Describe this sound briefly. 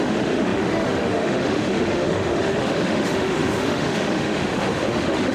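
Freight cars of a mixed manifest train rolling steadily past at close range, steel wheels running on the rails without a break.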